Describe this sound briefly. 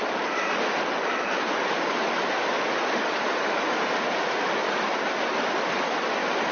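A shallow river flowing steadily past stepping stones, an even rushing of water that does not change.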